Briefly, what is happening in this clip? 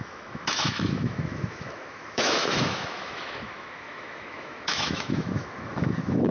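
Heron Roman candles firing shot after shot.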